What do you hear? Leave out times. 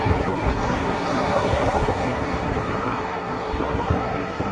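Boeing 787 jet airliner on final approach with its landing gear down, passing low overhead.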